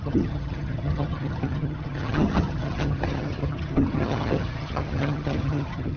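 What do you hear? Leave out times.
Wind buffeting the microphone on a small fishing boat, over water sounds around the hull, with scattered short knocks and splashes.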